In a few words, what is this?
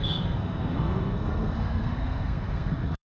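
road traffic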